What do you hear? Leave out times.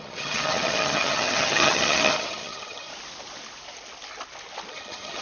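Small sea waves washing in over the shallows in two swells.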